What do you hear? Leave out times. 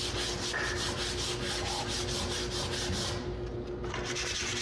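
Sandpaper rubbed back and forth by hand in the crevice of a stained wood cabinet door.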